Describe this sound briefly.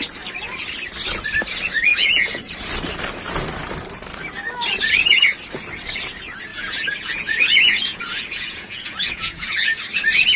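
Caged finches chirping over and over in short, high calls, with wings fluttering. There are a few sharp knocks as the wire cage and wooden nest box are handled.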